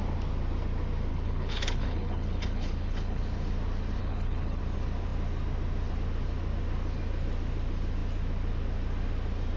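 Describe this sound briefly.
Car engine idling while stopped, heard from inside the cabin as a steady low hum.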